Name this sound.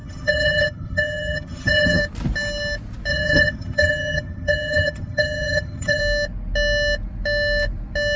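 car warning chime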